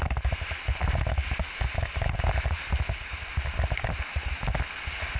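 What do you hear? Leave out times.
Whitewater rushing and splashing around the bow of a decked whitewater racing boat running rapids, with dense irregular low thumps of water and buffeting hitting the bow-mounted camera.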